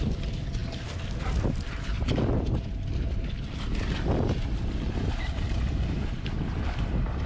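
Wind buffeting the microphone in gusts, with dogs splashing as they swim out into the river.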